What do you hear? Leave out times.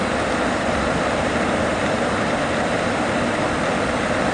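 Steady running noise heard inside a Mercedes-Benz O-500RSDD double-decker coach cruising at highway speed: engine and tyre drone carried through the cabin.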